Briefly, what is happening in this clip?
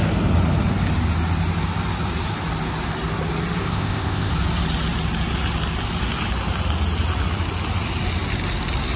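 An engine running steadily with a low hum, with wind on the microphone.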